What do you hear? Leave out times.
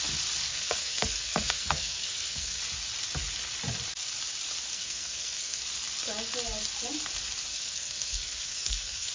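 Shrimp, onions and chillies sizzling steadily in oil in a nonstick frying pan.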